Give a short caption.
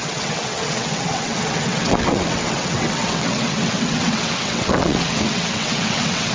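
Rain pouring down steadily in a thunderstorm.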